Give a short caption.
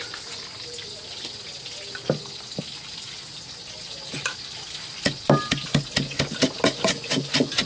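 Wooden pestle pounding chilli, garlic and seasonings in a wooden mortar.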